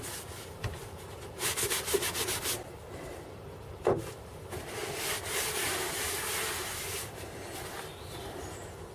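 Cloth rag rubbing oil onto an oak box in two spells of strokes, the second longer. A single sharp knock about three and a half seconds in.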